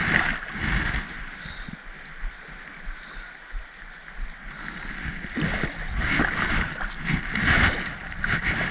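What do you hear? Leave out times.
Kayak paddle strokes splashing in river current, over a steady rush of water around the hull.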